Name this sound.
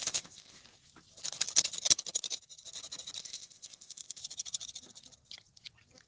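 fish scaling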